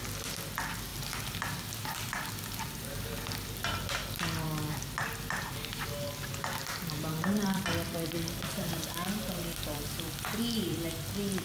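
Chopped onion and garlic sizzling in hot oil in a nonstick frying pan, stirred with a plastic spatula that knocks and scrapes against the pan in many sharp clicks over a steady hiss.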